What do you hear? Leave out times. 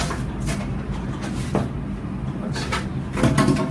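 A large paper sheet being handled and pressed flat against a whiteboard: irregular rustles and light taps.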